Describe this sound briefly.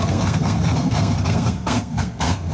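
A V8 truck engine running steadily close by.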